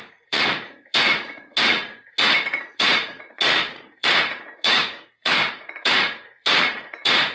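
A ball peen hammer strikes the steel H-shaped centre yoke of a Ford F-250 CV drive shaft head in about thirteen even blows, a bit under two a second, each ringing briefly. The blows drive the U-joint bearing caps up out of the yoke.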